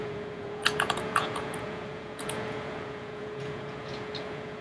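Clicks of a computer keyboard and mouse: a quick run of taps about a second in, two more about halfway, then a few faint ones, over a faint steady hum.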